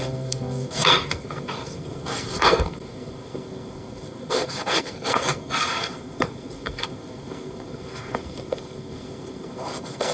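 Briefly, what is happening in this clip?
Kitchen knife cutting a long eggplant on a cutting board. A few heavy single chops come first.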